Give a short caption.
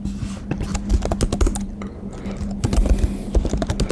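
Typing on a computer keyboard.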